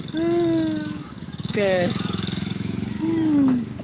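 A bicycle's rubber-bulb trumpet horn is honked three times. Each honk is a short reedy tone that slides in pitch, the last one falling. A low steady hum runs underneath.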